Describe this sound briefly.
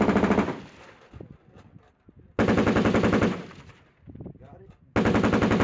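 Belt-fed machine gun firing in bursts of rapid automatic fire.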